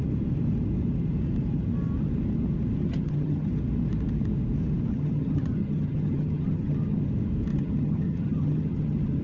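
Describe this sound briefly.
Boeing 737-800's CFM56-7B jet engines and rushing air, heard inside the cabin as a loud, steady low rumble during takeoff and climb.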